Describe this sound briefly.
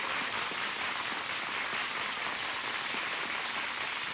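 Studio audience applauding: many hands clapping in a steady, dense patter.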